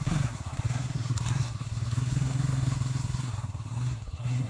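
A vehicle engine running steadily at low revs, its note dipping briefly near the end.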